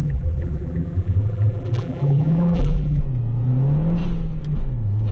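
MazdaSpeed 3's turbocharged four-cylinder engine, heard from inside the cabin, accelerating through the gears. The engine note climbs, falls at an upshift about two and a half seconds in, climbs again, and falls at a second upshift about four and a half seconds in.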